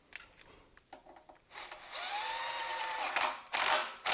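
Red cordless power driver running a starter-mounting bolt into the engine with a steady whine for about a second. It ends in three short, loud bursts as the bolt runs home and tightens.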